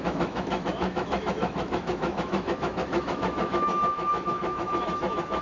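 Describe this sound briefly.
Small narrow-gauge steam locomotive under way, heard from its cab: a steady, fast, even rhythm of exhaust beats and running gear.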